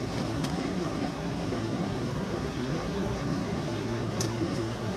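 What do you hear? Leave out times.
Electric fan running steadily, a constant hum and rush of air, with a few faint short clicks.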